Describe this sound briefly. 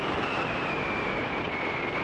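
Air rushing over the microphone of a skydiver's camera as a ram-air parachute swoops in to land.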